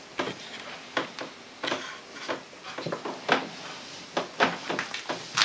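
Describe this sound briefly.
A hand squeezing and churning a wet yeast sponge in an enamel bowl, giving irregular wet squelches and soft knocks. Later a paper flour bag rustles as flour is shaken out of it into the bowl.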